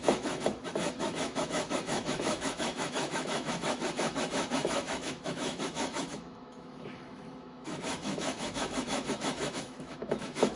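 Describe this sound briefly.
Raw potatoes being grated by hand on a wire-mesh grater: a rapid rasping scrape, stroke after stroke, with a few brief pauses.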